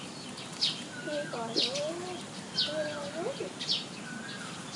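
Small birds calling: short high chirps about once a second, with softer whistled notes that rise and fall between them.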